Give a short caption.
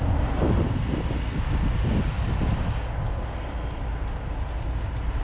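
Wind buffeting the microphone with a heavy, steady low rumble, over traffic driving on a snow-covered road.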